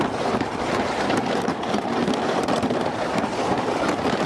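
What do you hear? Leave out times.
Alpine slide sled rolling down the track on its wheels: a loud, steady rolling noise with frequent small knocks and clatter.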